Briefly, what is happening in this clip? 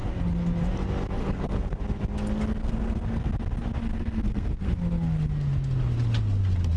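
Sports car engine on an autocross run, heard from inside the open-top cockpit.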